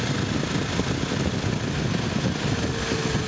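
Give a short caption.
Motorcycle ridden at road speed: its engine runs steadily under a constant rush of wind on the microphone.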